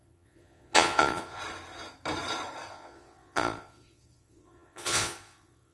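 A non-stick frying pan being set down on a gas stove's pan support, knocking and scraping against it in about five separate clunks.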